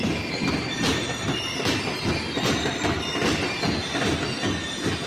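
Drum and lyre corps snare and bass drums playing a fast, dense, steady beat, echoing in a large gymnasium.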